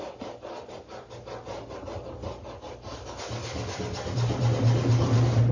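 Paintbrush rubbing paint onto fabric in quick repeated strokes, faint.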